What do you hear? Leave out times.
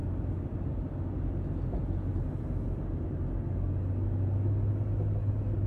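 A car's engine and tyre rumble, heard from inside the cabin while driving along a paved road.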